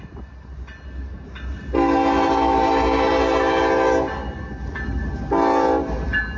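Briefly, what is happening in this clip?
Norfolk Southern freight locomotive's multi-chime air horn blowing as the train approaches.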